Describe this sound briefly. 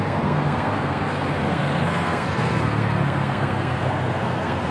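Road traffic heard from a bicycle: motor vehicles running and passing.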